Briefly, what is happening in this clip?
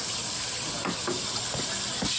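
Tap water running steadily from a faucet onto a wet plastic cutting board at a sink, with several short knocks.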